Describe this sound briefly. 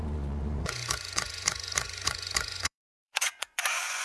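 Steady engine and road noise of a convertible driving with the top down.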